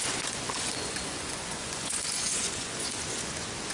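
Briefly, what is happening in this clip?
Dry fallen leaves rustling in a few short bursts.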